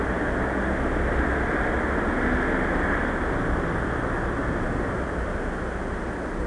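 Loud, steady rushing noise, wind on the microphone of a moving camera mixed with street traffic.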